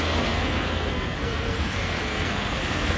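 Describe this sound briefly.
Steady city street traffic noise in the rain: a continuous hiss over a low engine rumble.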